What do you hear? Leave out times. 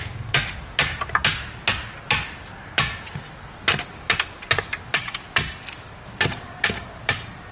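Machete blade chopping and trimming split bamboo slats.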